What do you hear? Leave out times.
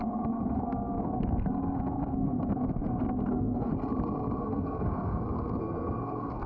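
Steady, loud riding noise from a moving bicycle: a rumble of tyres and wind with a steady droning hum.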